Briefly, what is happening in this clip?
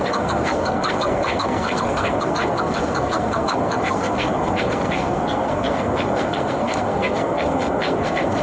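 Chukar partridge calling.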